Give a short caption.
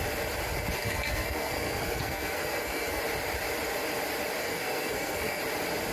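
Blow dryer running steadily as a blower, forcing air through a steel pipe into burning charcoal to drive up the forge's heat: a steady whirring hum over an uneven low rumble.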